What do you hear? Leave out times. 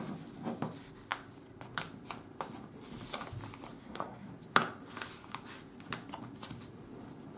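A sheet of 80 g/m² office paper being folded by hand: irregular rustles, soft scrapes and small crackles as fingers press the folds and run along the creases to sharpen them.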